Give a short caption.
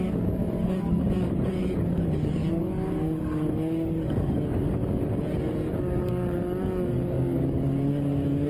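Dirt-track race car engine at race pace, heard from inside the cockpit: the pitch climbs steadily down each straight and falls off as the driver lifts for the turns, over and over, lap after lap.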